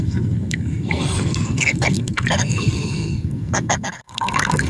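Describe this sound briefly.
Low, steady sloshing of shallow sea water, with scattered light clicks and taps as a hooked fish and the spinning-reel tackle are handled.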